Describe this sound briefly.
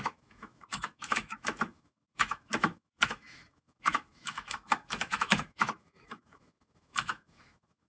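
Computer keyboard being typed on in quick bursts of keystrokes, with short pauses between the bursts.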